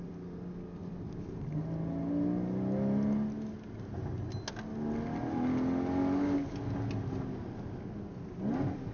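Porsche Boxster GTS's 3.4-litre flat-six engine accelerating, heard from the open cockpit: the revs climb twice and drop at each upshift, then rise briefly once more near the end.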